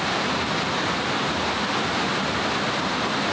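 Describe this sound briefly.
Loud, steady rush of fast-flowing mountain water, unbroken and even throughout.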